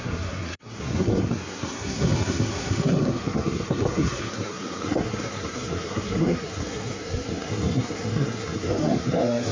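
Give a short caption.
Indistinct voices talking in irregular bursts over a steady mechanical hum.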